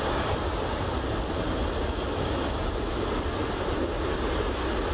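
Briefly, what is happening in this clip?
Large transport aircraft engines heard as a steady deep rumble with a rushing hiss over it.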